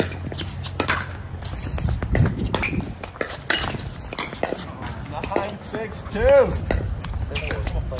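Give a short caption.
Pickleball rally at the net.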